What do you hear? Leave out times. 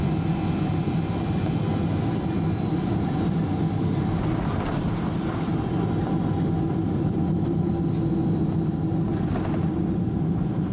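Boeing 777-200ER engines and airflow heard from inside the cabin on final approach: a steady drone with thin whining tones.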